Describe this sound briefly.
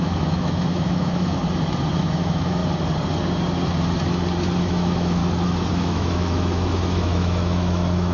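Kubota DC-93 combine harvester's diesel engine running at a steady speed, a deep, even drone throughout.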